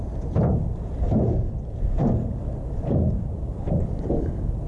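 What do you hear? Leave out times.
Wind buffeting the microphone.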